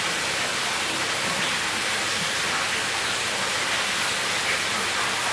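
Steady, even hiss of a pancake cooking on low heat in a non-stick frying pan on a gas stove, as bubbles form in the batter before it is flipped.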